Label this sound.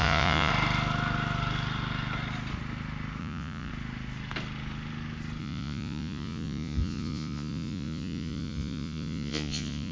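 engine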